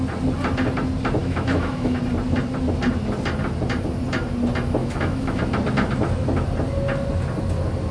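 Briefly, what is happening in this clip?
1975 KONE inclined traction elevator running along its incline: a steady hum whose pitch wavers slightly, with frequent irregular clicks and rattles.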